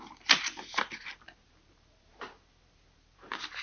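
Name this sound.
paper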